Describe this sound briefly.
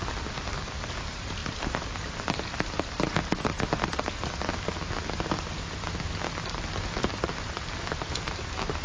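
Heavy rain falling steadily, with many close drops tapping sharply on an umbrella overhead.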